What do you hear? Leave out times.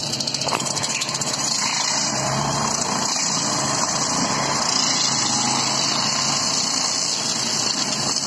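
REMET F3-175 tractor-mounted forestry mulcher running, its rotor shredding willow brush and branches over the steady drone of the tractor engine under load.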